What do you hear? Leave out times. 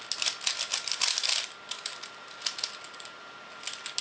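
A 3x3 Rubik's cube being turned quickly by hand.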